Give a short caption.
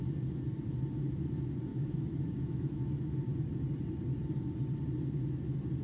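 Steady in-flight cabin noise of a Boeing 757-200, heard from a window seat over the wing: a constant loud rush of airflow and engine drone, with a faint steady whine on top.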